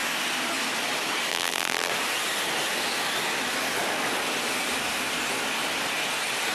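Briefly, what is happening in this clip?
A pack of electric 4WD short course RC trucks racing on a dirt track: a steady, dense whine of motors and gears mixed with tyre noise, with no single sound standing out.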